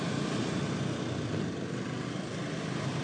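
Steady road noise from riding a motorcycle through night traffic: the bike's engine hum mixed with wind rushing past.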